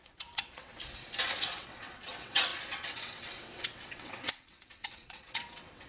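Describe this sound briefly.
Baling wire scraping and clicking against the steel of an electric motor stator as it is fed through the slots: irregular short metallic scrapes and ticks.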